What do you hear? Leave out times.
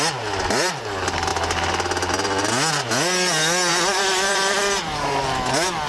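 Motocross bike engine close up.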